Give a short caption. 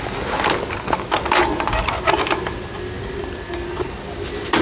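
A hiker's footsteps on a stony mountain trail: scattered sharp clicks and scuffs of boots on rock and gravel.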